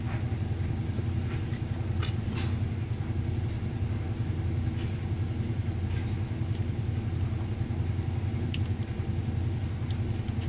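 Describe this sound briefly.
Steady low hum, with faint scattered clicks and ticks of electrolytic capacitors and their wire leads being fitted into a small circuit board by hand.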